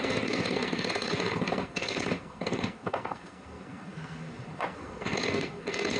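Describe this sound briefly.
Small steel jeweller's hammer tapping twisted 20-gauge brass wire against a steel bench block: runs of rapid, light metal-on-metal taps, flattening the twist slightly.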